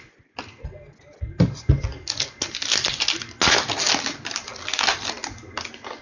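A trading-card pack's plastic wrapper being torn open and crinkled: a dense crackling from about one and a half seconds in until near the end, loudest just before the middle, after a few soft clicks of cards being handled.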